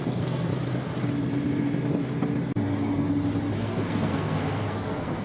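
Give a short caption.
Shanding SD18U mini excavator's Perkins 403D-11 three-cylinder diesel engine running steadily while digging.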